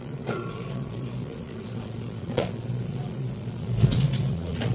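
Glass-paned wooden cabinet door being opened and handled: a sharp click about two and a half seconds in, then a cluster of clicks and knocks around four seconds in, over a low steady hum.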